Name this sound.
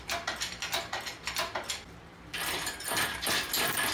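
engine hoist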